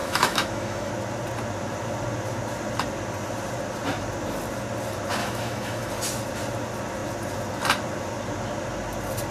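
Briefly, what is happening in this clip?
A metal spoon clinking and scraping against a ceramic bowl and plastic tub as frozen black jelly cubes are scooped into the bowl.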